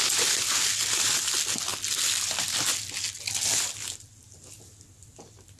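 Bubble wrap crinkling and rustling in the hands as a boxed vinyl figure is pulled out of it, stopping about four seconds in, followed by a few faint handling taps.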